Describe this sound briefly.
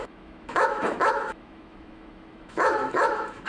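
A dog barking in quick runs.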